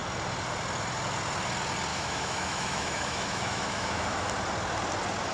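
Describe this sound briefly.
Steady motor-vehicle noise.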